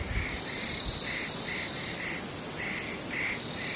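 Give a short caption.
Insects in a hillside forest.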